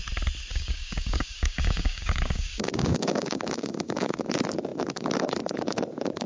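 Snowboard sliding over snow while towed on a poma drag lift, heard through low wind rumble and knocks on an action camera's microphone. About three seconds in, a louder, fuller scraping hiss sets in.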